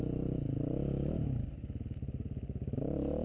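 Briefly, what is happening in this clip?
KTM off-road motorcycle engine being ridden hard, revving up and down over and over, its pitch rising and falling with the throttle and briefly dropping off several times.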